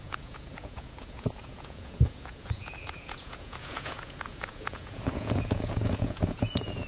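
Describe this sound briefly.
Rabbits chewing dry hay from a plastic tray.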